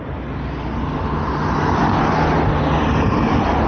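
Road traffic passing close by: a wash of tyre and engine noise that grows louder over the first two seconds and then holds steady over a low hum.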